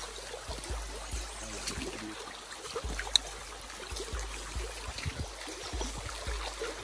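Running stream water, an even rushing hiss, with irregular low rumbles on the microphone.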